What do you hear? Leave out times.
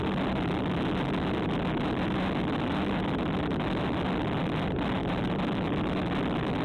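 Jet airliner engines running at takeoff thrust, heard from inside the passenger cabin over the wing, with the rumble of the wheels on the runway: a loud, steady noise with a low drone that holds even.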